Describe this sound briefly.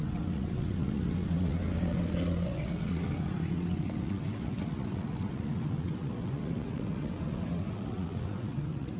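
A motor vehicle's engine running with a low, steady drone.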